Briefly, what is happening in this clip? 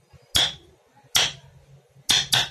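Hammer strikes, about eight sharp blows at uneven intervals, several in quick pairs, each with a brief ring.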